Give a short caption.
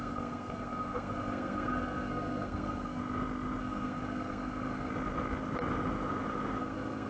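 Yamaha M-Slaz motorcycle's single-cylinder engine running steadily.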